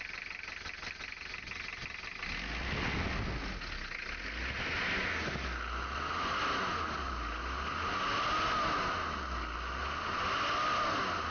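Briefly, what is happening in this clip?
Mitsubishi L300 four-cylinder diesel engine running after a rocker arm shaft replacement, valve adjustment and nozzle resetting, which the mechanic calls very crisp and smooth.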